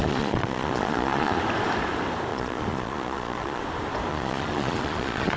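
Sea waves washing against shore rocks, with wind buffeting the microphone, a steady rushing noise. A few short sharp knocks cut through it, two of them near the end.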